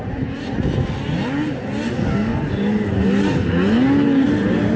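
Several racing snowmobile engines revving up and down, their pitches rising and falling and overlapping, getting louder toward the end.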